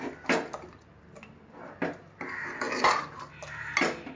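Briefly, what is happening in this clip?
Steel ladle stirring dal and dhokli dough rings in an aluminium pressure cooker, clinking and scraping against the pot's sides with irregular sharp knocks.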